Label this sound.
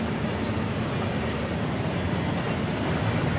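freight train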